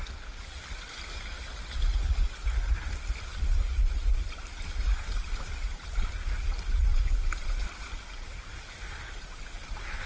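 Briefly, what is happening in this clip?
Shallow mountain river current rushing and swirling around a wading angler's legs, close to the microphone.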